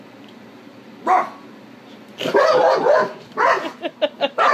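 Belgian Malinois barking: one short bark about a second in, then a rapid string of loud barks from about two and a half seconds in.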